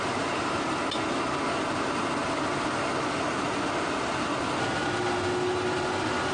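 Steady flight-deck noise aboard a KC-135 tanker in flight: a constant rush of air and engine hum. A single sharp click comes about half a second in, and a faint steady tone joins from about four and a half seconds in.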